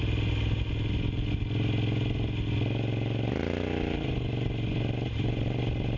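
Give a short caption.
Honda NC750X's parallel-twin engine running under way on a dirt track.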